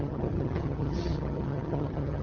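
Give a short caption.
Wind buffeting the microphone: a loud, steady rumble.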